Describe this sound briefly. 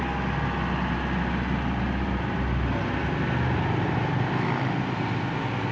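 Komatsu PC75UU mini excavator's diesel engine running steadily.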